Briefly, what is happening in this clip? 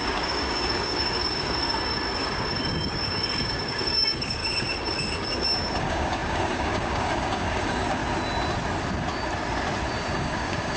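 Two Class 37 diesel locomotives, with English Electric V12 engines, running as they haul a train slowly past.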